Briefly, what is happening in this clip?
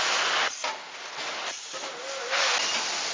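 Steady hissing rush of machinery noise from a 25 to 50 kg bagging system with two weighing scales at work.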